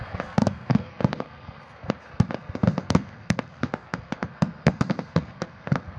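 Aerial fireworks shells bursting in a rapid, irregular string of sharp bangs, several a second, each with a deep thud.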